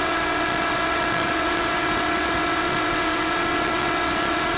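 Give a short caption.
Hirobo Sceadu EVO .30 RC helicopter's two-stroke nitro glow engine and rotor, heard loud from on board, running at a steady high speed in flight.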